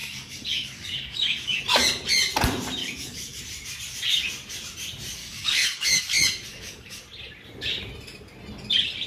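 A flock of caged budgerigars chattering and squawking, with high-pitched calls throughout and some wing flapping.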